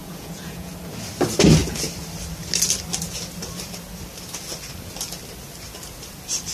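An Abyssinian cat jumps down onto a wooden floor with a thud about one and a half seconds in, then light scattered taps of its paws on the floorboards as it trots off.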